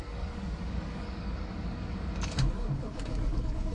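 Semi truck's diesel engine idling steadily, heard inside the cab, with a few short clicks about two and a half and three seconds in.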